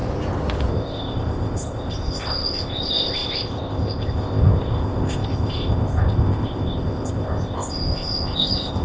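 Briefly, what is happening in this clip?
Small finches at a seed feeder chirping and twittering: a scatter of short, high chirps throughout.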